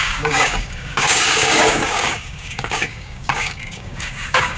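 Roasted chickpeas being shaken in a wire-mesh sieve over a roasting pan, a rattling, hissing sift that comes in several bursts.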